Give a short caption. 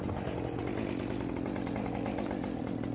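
Chainsaw engine idling.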